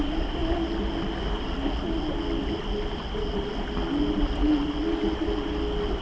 Noite em Noagozelo, junto ao rio. Mapa Sonoro do rio Douro. Night soundscape ant Nagozelo do Douro. Douro River Sound Map
18 August 2010